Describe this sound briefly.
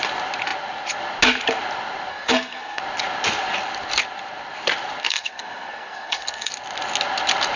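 Axe chopping into the side of a dead ash log being hewn.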